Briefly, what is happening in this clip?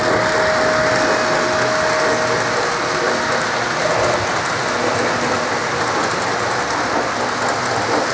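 Model electric trains running on the layout's track: a steady, dense clatter of wheels and gearing, with a few faint held tones through it.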